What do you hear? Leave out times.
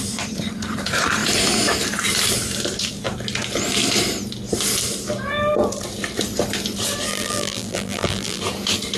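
Hands flexing and peeling a flexible silicone mould off a cured Cement All concrete casting: irregular rubbery rustling, scraping and crinkling.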